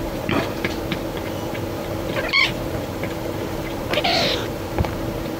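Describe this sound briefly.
Three-week-old kittens play-fighting, with faint mews.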